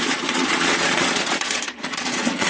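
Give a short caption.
A big hoard of UK coins, pound coins among them, pouring out of a cardboard money tin onto a wooden desk: a loud, continuous jangling cascade of metal coins.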